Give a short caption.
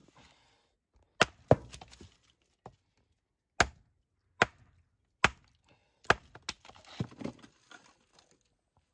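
Hatchet chopping kindling on a wooden stump: dozens of sharp, irregular blows of blade on wood, some running into a brief crackle as the stick splits.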